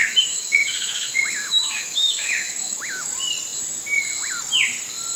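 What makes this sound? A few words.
animal chorus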